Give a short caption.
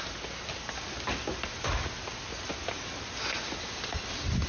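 Footsteps on a paved path, with a few heavier, irregular thumps scattered through.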